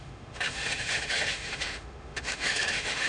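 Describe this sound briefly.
Digging tool scraping through dry earth and gravel: three long rasping scrapes.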